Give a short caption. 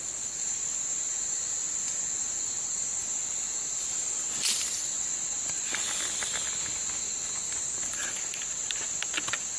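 Steady high-pitched drone of an Amazon rainforest insect chorus.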